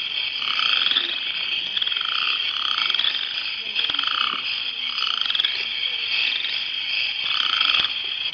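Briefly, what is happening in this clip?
Night chorus of frogs.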